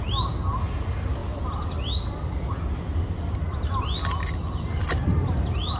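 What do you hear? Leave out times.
A bird calling in the forest.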